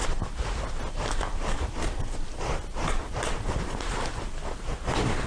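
A deck of playing cards being shuffled by hand: a run of light, irregular clicks and flicks as the cards slide and snap against each other.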